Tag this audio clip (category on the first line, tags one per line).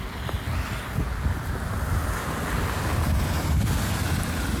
Sound effects > Vehicles
auto
car
city
field-recording
street
traffic